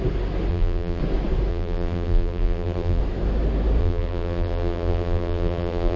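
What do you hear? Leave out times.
A 2019 Jeep Wrangler JL driving slowly over a rough off-road trail: a steady low engine rumble mixed with road and body noise, easing slightly a couple of times.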